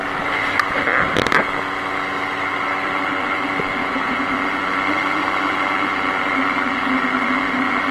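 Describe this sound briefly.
Paramotor trike engine and propeller running steadily in flight.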